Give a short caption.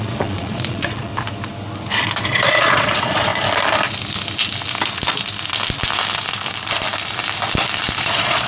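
Ginger and garlic sizzling in hot oil in a pot.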